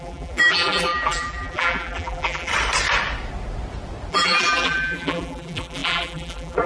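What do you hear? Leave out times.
Plastic ice cube tray being twisted and tapped, ice cubes cracking and popping loose with a run of sharp clicks.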